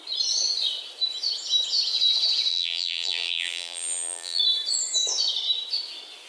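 European robin singing: high, thin whistles and trills in two varied phrases, the second starting about three and a half seconds in.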